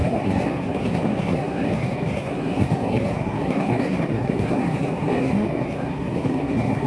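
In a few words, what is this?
passenger train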